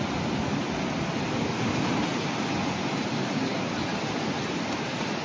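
Steady rushing noise of sea surf on a beach.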